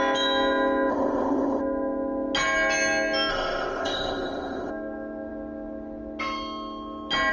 Huy, Belgique - Huy carillon
The Huy carillon, a very old Hemony instrument, played by Gauthier Bernard. It's so cold he's playing with mittens.